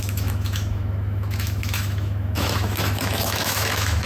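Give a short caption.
Small plastic-wrapped snacks crinkling and clicking against a stainless-steel lunchbox compartment as they are put in by hand, in several short spells, over a steady low hum.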